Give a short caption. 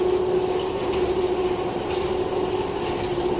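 Horizontal flow-wrap (pillow) packaging machine running: a steady mechanical hum with one constant tone, and faint irregular clicks from the conveyor and wrapping mechanism.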